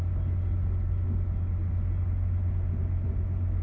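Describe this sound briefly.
Inside a Class 221 Super Voyager diesel-electric train under way: a steady low drone from the underfloor diesel engine, with the rumble of the wheels on the track.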